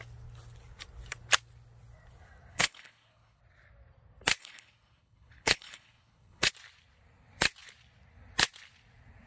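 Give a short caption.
Suppressed CZ Scorpion carbine firing about thirty single shots through a homemade Form 1 suppressor.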